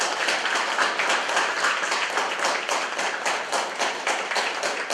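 Audience applauding, a dense run of many hands clapping at once.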